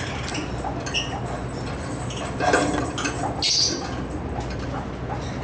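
African lovebirds giving short, high chirps, the loudest about three and a half seconds in, with scattered clicks and a clatter about two and a half seconds in.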